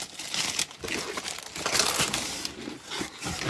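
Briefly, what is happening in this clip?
Plastic packaging crinkling and rustling in irregular bursts as parcels in black plastic bags and clear sleeves are handled and unwrapped, with some tearing.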